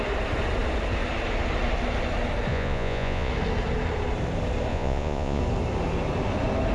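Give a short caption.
Motor vehicle engines running on the road with steady wind rush.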